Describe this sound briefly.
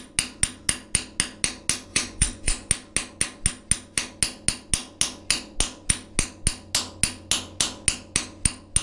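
Ball-pein hammer tapping a lathe-turned punch to drive a brake shaft bush into the cast iron housing of a Massey Ferguson 35.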